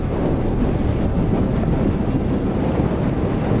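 Strong, steady wind buffeting the microphone: supercell inflow winds blowing at about 50–60 miles an hour, at severe gust level.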